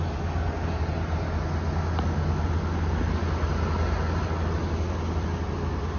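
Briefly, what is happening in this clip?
Trane XR13 central air-conditioner condensing unit running: a steady low hum of compressor and condenser fan.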